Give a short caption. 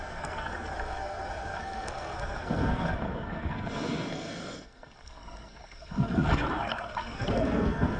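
Scuba regulator breathing underwater: a hissing inhale through the regulator and a gurgling rush of exhaled bubbles.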